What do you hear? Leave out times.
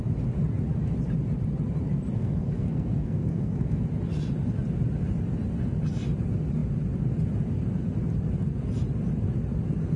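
Steady cabin noise of an Airbus A321 in flight, heard inside the cabin at a window seat over the wing: a low, even rumble of the engines and rushing air.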